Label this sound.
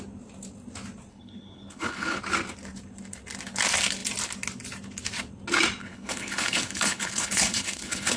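plastic wrapper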